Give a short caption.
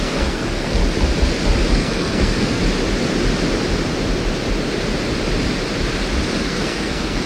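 Steady rushing outdoor noise with wind buffeting the camcorder microphone in low rumbles.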